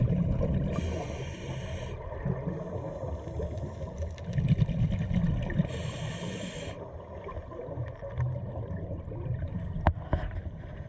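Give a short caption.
Scuba diver breathing through a regulator underwater.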